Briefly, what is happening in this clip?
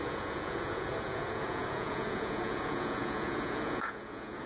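Steady hum and hiss of a running vehicle.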